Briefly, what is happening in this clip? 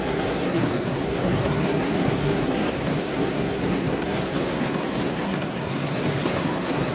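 N&N Mixer Cooker 1600S running: a steady rushing hiss with a faint low hum underneath.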